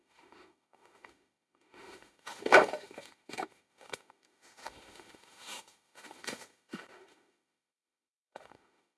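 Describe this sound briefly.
Footsteps through dry brush and leaf litter.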